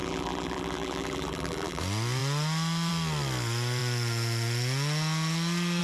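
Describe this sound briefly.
Two-stroke top-handle chainsaw cutting through the trunk of an anjili tree.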